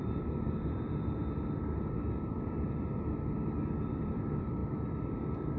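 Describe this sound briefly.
Steady cabin noise of a jet airliner climbing out after take-off: engine drone and rushing airflow heard from inside the cabin, with a faint steady whine over it.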